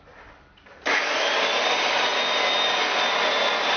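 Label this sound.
rotary polisher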